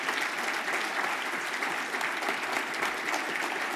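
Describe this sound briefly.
Audience applauding.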